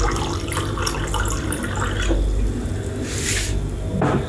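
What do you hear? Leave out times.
Cold water running from a hot-and-cold water dispenser's tap into a drinking glass, with a few small clicks.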